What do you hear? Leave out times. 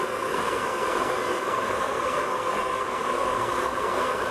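Hand-held hair dryer running steadily while blow-drying hair, a continuous rush of air with a steady whine.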